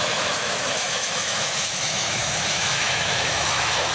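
E-3A Sentry's four TF33 turbofan jet engines at takeoff power as the aircraft rolls past on its takeoff run: a loud, steady jet roar with a high whine on top, strongest about a second in.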